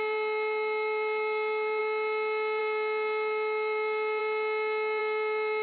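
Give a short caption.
E57 electromechanical motor siren sounding the 'Feueralarm' fire-brigade signal.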